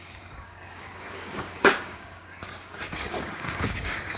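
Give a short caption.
Household handling noise: scattered knocks and clacks of objects being picked up and set down on a hard surface, between stretches of rustling, with five or so sharper knocks spread through.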